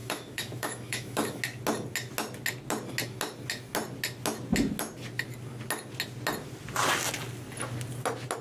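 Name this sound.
stone chisel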